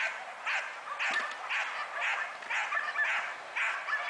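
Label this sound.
dog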